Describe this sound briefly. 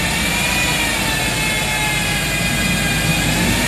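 An electric motor running with a steady whine whose pitch wavers slowly up and down.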